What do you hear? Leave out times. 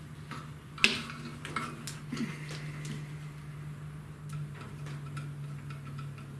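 Scattered small clicks and rattles of a hand screwdriver driving a screw into a cable-chain bracket while the plastic drag chain and cable are handled.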